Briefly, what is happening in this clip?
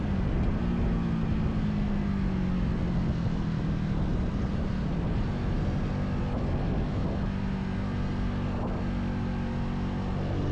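Vitacci XMT 250 motorcycle engine running as the bike decelerates from highway speed, its note dropping in steps.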